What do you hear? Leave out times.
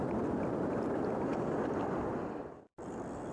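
Steady rushing noise of wind on the microphone mixed with moving river water, with a few faint ticks.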